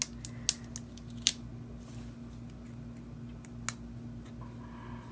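A handful of short, sharp clicks and taps from fingers and nails handling small paper embellishments and pressing them onto a scrapbook layout, clustered in the first second and a half with one more near four seconds.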